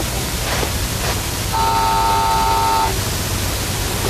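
An electric desk buzzer sounds once, about two seconds in: a steady buzz lasting just over a second, then it stops. Its likely purpose is to summon the visitor waiting outside the office.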